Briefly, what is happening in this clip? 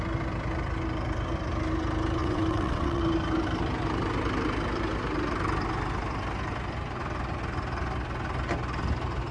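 Diesel tractor engine running loudly and steadily.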